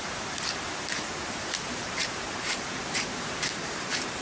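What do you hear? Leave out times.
Kitchen knife slicing raw meat on a wooden cutting board: scattered knocks of the blade on the board.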